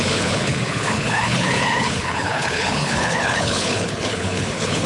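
Mercedes-Benz race truck's diesel engine running as the truck spins in tight circles, its tyres skidding on wet tarmac. The sound stays loud and steady throughout.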